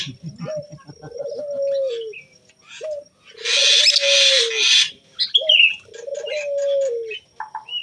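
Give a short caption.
Lovebirds chirping with short falling notes and letting out harsh screechy bursts.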